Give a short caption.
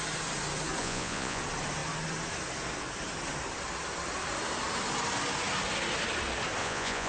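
Heavy diesel tractor unit hauling a shipping-container trailer, its engine running with a low hum as it turns and pulls past.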